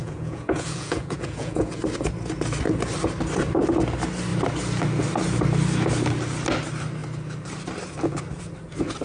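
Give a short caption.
Stiff paper of an old wall calendar being handled, unfolded and creased into a paper bag: irregular crackles, rustles and sharp snaps of the paper, over a low steady background hum.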